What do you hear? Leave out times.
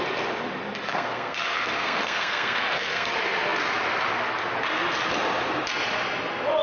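Ball hockey play in an echoing arena: sticks clacking and the ball knocking off sticks and boards amid players' shouting voices.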